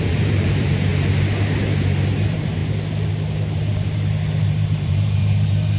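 Excavator's diesel engine running steadily as a low hum while it pulls a wrecked boat on a taut strop, with the hiss of surf breaking on the beach over it.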